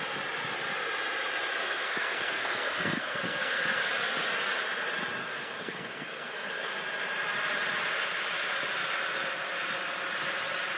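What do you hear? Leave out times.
Radio-controlled scale Lama helicopter in flight.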